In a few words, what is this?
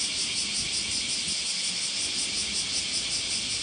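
insects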